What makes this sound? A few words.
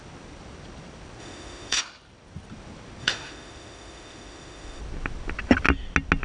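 shotgun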